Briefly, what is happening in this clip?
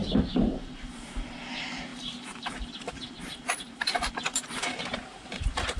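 Metal clicks and clinks of a spark plug socket and T-handle extension being fitted onto a spark plug and turned to unscrew it from an outboard motor's cylinder head.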